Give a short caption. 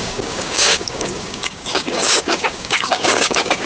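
Close-miked eating of spicy enoki mushrooms in chili oil: irregular wet slurps and chewing clicks.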